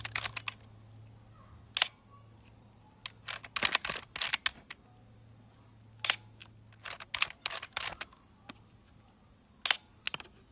Sound effects > Other mechanisms, engines, machines
Olympus XA shutter click. Recorded with iPad voice recorder app